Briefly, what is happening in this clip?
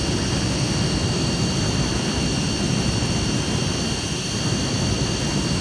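Jet engine running at steady high power: a continuous loud roar with a steady high-pitched whine on top.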